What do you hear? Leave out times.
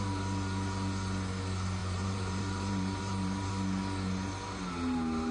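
Handheld power tool running steadily against a car's rear quarter panel. The motor holds a steady pitch.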